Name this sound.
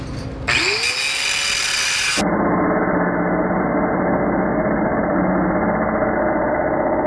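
angle grinder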